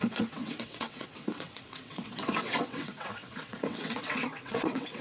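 Quail pecking at scattered grain on dirt and a board: a patter of quick, irregular taps, with one sharper tap near the end.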